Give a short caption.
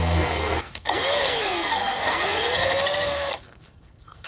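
Cordless drill driving a 1/4-28 tap to cut threads in a hole in a 7075 aluminum part, its motor whine slowing to a lower pitch and speeding back up mid-cut.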